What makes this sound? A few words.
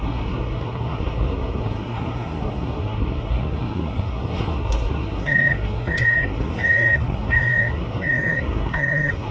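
reverse alarm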